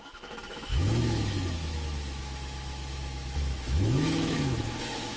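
Car engine starting, catching about half a second in and running steadily, then revved once near the end.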